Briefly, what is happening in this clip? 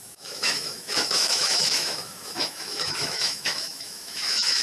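Three-way fabric cat tunnel rustling and crinkling in irregular bursts as a cat scrambles and dives through it, with paws scuffling.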